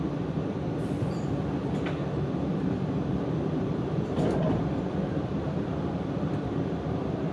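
Steady hum inside a stationary E4 series Max Shinkansen double-deck car, from its ventilation and onboard equipment. A short thump about four and a half seconds in.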